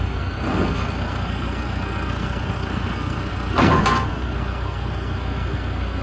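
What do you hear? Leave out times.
John Deere 310K backhoe loader's diesel engine running steadily at low speed as the machine is driven and its loader arms lift, with several sharp knocks and a few brief clanking bursts.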